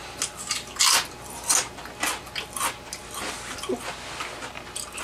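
A person biting and chewing potato chips: a run of short, crisp crunches, the loudest about a second in, then fainter chews that thin out.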